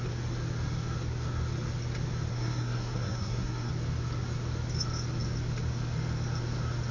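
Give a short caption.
Small electric motor of an automatic laser cat toy running steadily: a low hum with a fainter whir that pulses at a regular rate.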